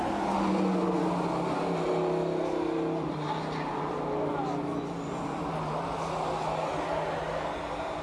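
Several cars' engines running as they lap a race circuit bend, a steady engine drone.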